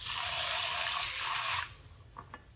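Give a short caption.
A stream of liquid squeezed from a small red plastic bottle into a glass of water.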